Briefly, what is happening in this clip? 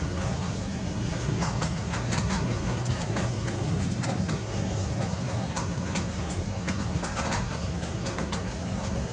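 Steady outdoor background noise with a low rumble and many faint scattered ticks.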